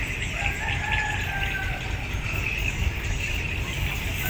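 Outdoor ambience: a steady high drone of insects with a few faint bird calls over it.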